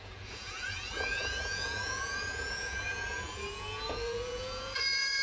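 Desktop CNC milling machine spindle whining, rising in pitch as it spins up. About four and a half seconds in it turns suddenly louder into a steady high whine as the 1/8-inch four-flute end mill cuts the aluminum.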